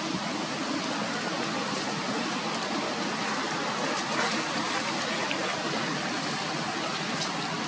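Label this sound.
vehicle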